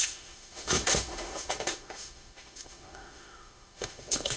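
Hands working at a workbench: a few short clicks and knocks of tools and wire connectors being handled, the loudest about a second in and another pair near the end.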